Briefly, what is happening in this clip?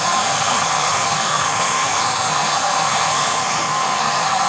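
Two gas torch flames running steadily, heating a wire-bound billet of 18k white gold and sterling silver layers on a charcoal block toward liquid-phase fusion.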